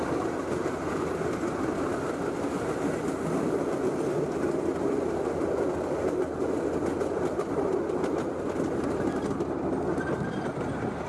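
A restored 1957 miniature ride-on train running steadily along its track, heard from aboard, with light clicking through the steady running noise.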